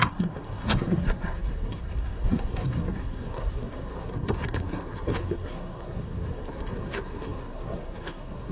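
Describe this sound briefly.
Small boat rocking on the water: water slapping and knocking irregularly against the hull over a low rumble, with wind on the microphone.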